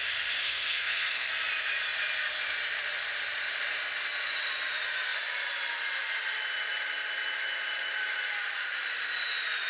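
Model diesel locomotive in Chessie System C&O paint running slowly along the track: a steady whir with a high whine that falls in pitch over the second half as it slows.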